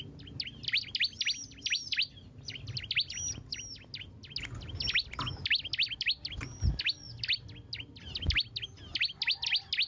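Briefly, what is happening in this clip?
Bar-winged prinia (ciblek) singing hard.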